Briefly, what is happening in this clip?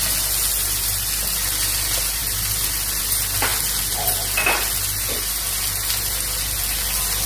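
Onions and tomatoes sizzling steadily in a frying pan while red masala powder is spooned onto them.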